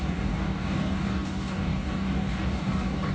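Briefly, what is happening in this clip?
Steady cabin noise inside a Boeing 737-900 after landing, with the jet engines and air conditioning running. It is an even rumble with a low hum and a faint higher tone.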